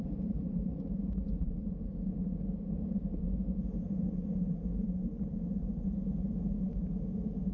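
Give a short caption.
Steady low rumble of wind buffeting a rider's camera microphone, mixed with tyre and road noise from a racing bicycle at speed.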